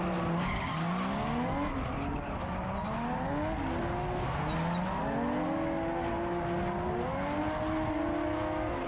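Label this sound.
drift car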